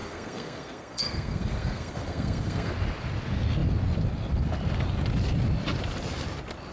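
Wind buffeting the outdoor microphones: an uneven low rumble that swells and falls in gusts. A single sharp click comes about a second in.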